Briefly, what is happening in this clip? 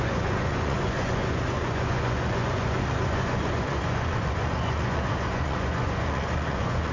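Diesel semi-truck engines running steadily at low revs, idling and rolling slowly.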